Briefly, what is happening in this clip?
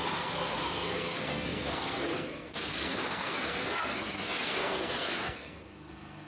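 Pressure-washer wand spraying water onto a car's bodywork, a steady hiss.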